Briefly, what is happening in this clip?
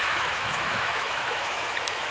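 Airbus A340-300's four CFM56 turbofan engines running low as the airliner rolls out on the runway after landing, a steady hiss with a faint low hum.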